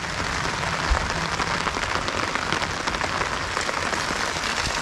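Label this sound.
rain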